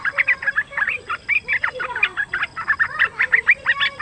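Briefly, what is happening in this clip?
Young yellow-vented bulbul (trucukan) singing a continuous fast, chattering warble, broken only by short pauses.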